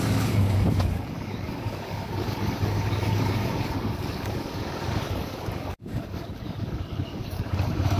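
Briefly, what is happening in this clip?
A vehicle's engine running with wind and road noise, heard from on board while driving along a road.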